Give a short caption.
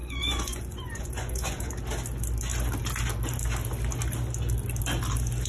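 Thin stream of water trickling from a garden hose onto a wet concrete floor while a cat laps at it, with small wet clicks.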